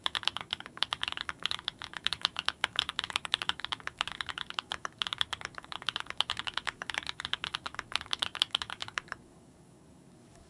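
Typing on a Klein Mont Cervin custom mechanical keyboard with Kinetic Labs Candy Vanilla switches: a fast, steady run of keystrokes that stops near the end.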